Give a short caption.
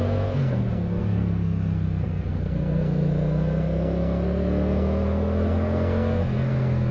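Yamaha motorcycle engine under way.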